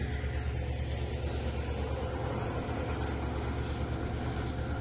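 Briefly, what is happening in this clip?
WDG4 diesel-electric locomotive (EMD 16-cylinder two-stroke) running under load as it approaches and passes, with a steady low rumble and a thin high whine.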